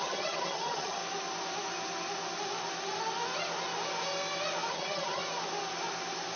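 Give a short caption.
Hwacheon M2-5AX five-axis CNC machining center milling a semi-finishing pass with a ball-nose end mill: a steady spindle whine with cutting noise.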